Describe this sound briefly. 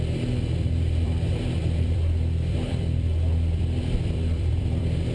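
Cabin drone of a Piper Seneca II's two turbocharged six-cylinder piston engines and propellers, both running in cruise. The low drone rises and falls in a slow, regular throb, the beat of the two propellers turning at slightly different speeds.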